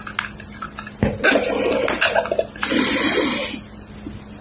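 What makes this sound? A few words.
cockatiel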